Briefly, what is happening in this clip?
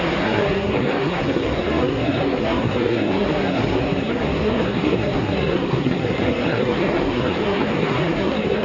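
Steady rush of wind buffeting a wing-mounted camera's microphone, blended with the drone of an Airborne XT Tundra ultralight trike's engine, in level cruise flight.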